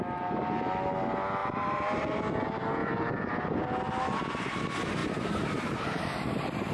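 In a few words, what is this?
race car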